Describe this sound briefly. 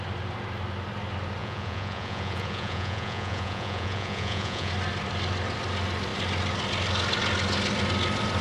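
Three diesel-electric freight locomotives, an EMD SD70M-2 leading a GE ES44AC and an ET44AC, working under power as the train pulls away. A steady low engine throb grows steadily louder as the units come closer.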